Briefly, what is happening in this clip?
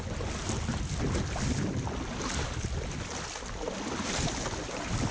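Loud wind buffeting the microphone, with sea water lapping and splashing as a kayak paddle dips in stroke after stroke.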